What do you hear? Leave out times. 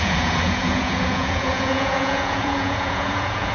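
ScotRail electric multiple unit running away along the track.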